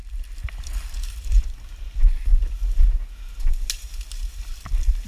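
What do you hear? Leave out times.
Dry brush, twigs and branches rustling and scraping as someone pushes on foot through thick, dry undergrowth, with a steady low rumble of handling noise.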